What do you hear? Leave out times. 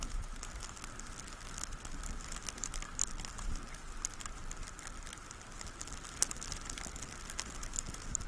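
Crackling, rain-like hiss from a body-worn action camera as its wearer slides over snow.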